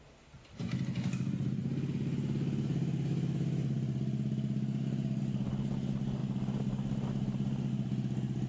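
Honda PCX160 scooter's single-cylinder engine with an aftermarket full exhaust, running steadily at idle with the CVT cover off, its drive belt and variator pulley spinning. It comes in abruptly about a second in and stops suddenly near the end.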